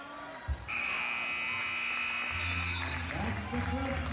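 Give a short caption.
A basketball bouncing on a hardwood gym floor during play, with spectators talking and calling out in a large echoing gym.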